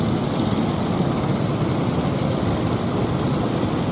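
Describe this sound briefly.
A steady low rumble of strong wind and rough surf, mixed with the engines of fishing boats running out through the waves.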